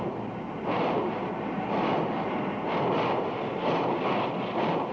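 Two steam locomotives doubleheading as they pull away, their stack exhausts chuffing out of beat with each other in an uneven run of loud blasts.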